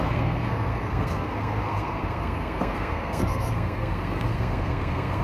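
Steady street traffic noise: a continuous low rumble of cars running and passing.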